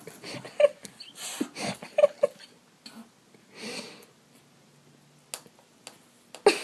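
A Rottweiler and a cockatoo sparring at close quarters: short wheezy huffs and hisses in irregular bursts, with gaps between them and the loudest burst near the end.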